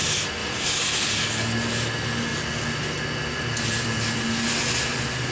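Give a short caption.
Aerosol spray can hissing in several bursts.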